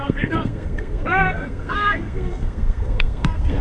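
Men shouting short calls during a flag football play, several in the first half, then two sharp clicks about three seconds in.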